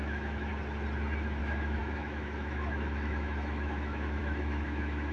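Combine harvester's diesel engine idling steadily: a low, even hum with steady overtones and no change in speed.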